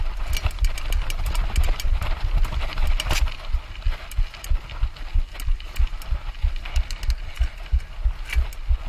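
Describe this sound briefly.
Mountain bike ridden over rough trail: a continuous rumble of jolts and bumps, with frequent rattling clicks.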